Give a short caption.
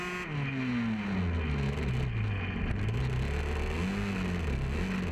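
Quad (ATV) engines revving hard, rising and falling in pitch.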